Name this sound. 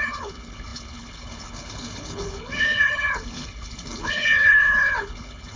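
cat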